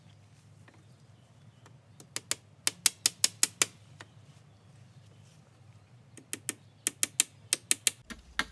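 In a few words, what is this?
hammer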